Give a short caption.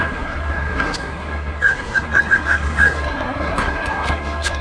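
A dog chewing and crunching food, heard as scattered sharp clicks.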